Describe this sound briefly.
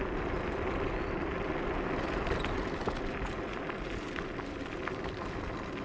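Riding a Techlife X7S scooter.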